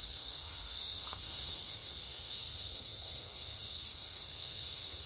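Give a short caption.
Steady high-pitched insect chorus.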